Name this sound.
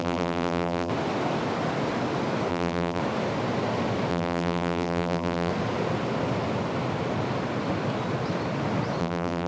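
waterfall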